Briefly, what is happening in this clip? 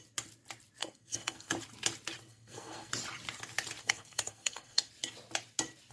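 A metal fork stirring and mashing thick pumpkin fritter batter in a glass bowl, with quick, irregular clinks and scrapes of the fork against the glass.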